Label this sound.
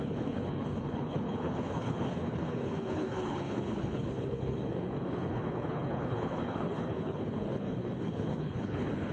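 pit bike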